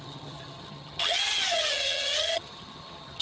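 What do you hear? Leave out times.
Cordless drill drilling pilot holes and driving screws into a steel trailer drawbar.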